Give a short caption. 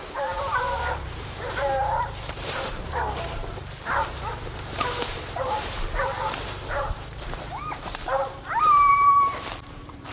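A pack of hunting dogs barking and baying: many short barks.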